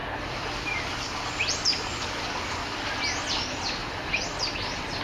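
Birds chirping: a scattered run of short, quick, high chirps over a steady hiss of outdoor background noise.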